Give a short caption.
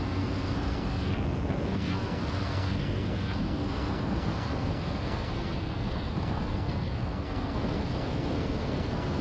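Heavy wind blast on the microphone from a Bajaj Pulsar NS200 ridden at high speed, with the bike's single-cylinder engine droning steadily underneath.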